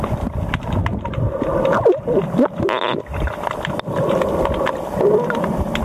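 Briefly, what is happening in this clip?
Underwater sound picked up by a submerged camera: a steady hum with water gurgling and many scattered clicks and knocks.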